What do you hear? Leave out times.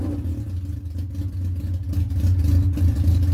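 Yamaha R1 inline-four engine running steadily after a repair for engine knocking.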